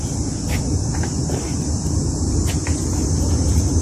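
A steady, high-pitched chorus of insects buzzing without a break.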